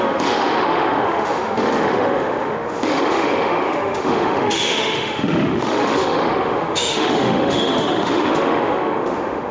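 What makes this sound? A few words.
tennis ball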